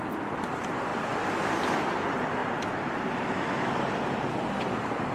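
City street traffic ambience: a steady wash of passing car and road noise, swelling briefly about one and a half seconds in as a vehicle goes by, with a few faint ticks.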